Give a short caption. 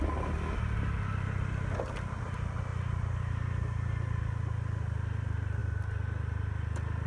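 Scooter riding along with its engine running steadily, a steady whine over a heavy low rumble of wind on the microphone.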